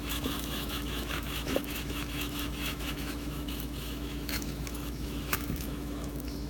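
Broad-bladed kitchen knife cutting into a block of frozen fish: faint, crackling scraping strokes as the blade works through the frost and flesh, with two sharper clicks about one and a half seconds in and near five and a half seconds in. A steady low hum runs underneath.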